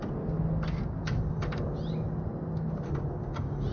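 Scattered light metallic clicks and taps as a Knipex pliers wrench grips and squeezes the bent sheet-steel edge of a tool chest. A steady low hum runs underneath, and a few short bird chirps come through.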